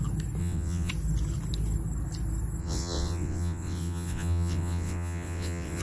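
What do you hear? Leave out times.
Noodles being eaten with chopsticks from ceramic bowls.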